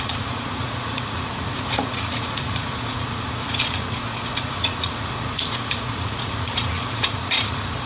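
Scattered light clicks and scratches of a fingernail picking at rubbery tape on a disassembled Oculus Quest 1 headset's frame, with a sharper cluster of clicks near the end. A steady low background hum runs underneath.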